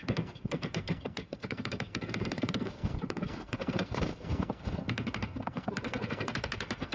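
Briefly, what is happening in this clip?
Rapid, irregular run of wooden knocks and clatter as a cabinet panel is worked and tapped into its slots in the frame.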